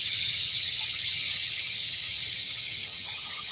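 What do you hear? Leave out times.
Loud, high-pitched insect chorus with a fast pulsing trill, swelling louder and fading back in slow waves.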